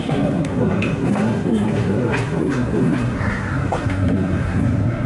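Footsteps on a hard floor, heard as irregular knocks, with handling noise from a handheld camera over a steady low rumble.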